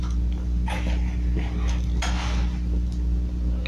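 Soft breathy puffs drawing on a tobacco pipe to bring a dying bowl back to life, with a puff about a second in and another just past two seconds, over a steady low hum.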